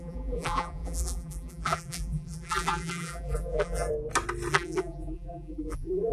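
Glass bottle and dishes clinking and knocking in a sink as a small child handles them: a string of separate sharp clinks. A faint steady tone joins in the second half.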